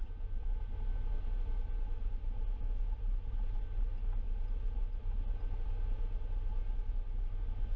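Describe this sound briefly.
Heavy tracked tractor's diesel engine running steadily under load.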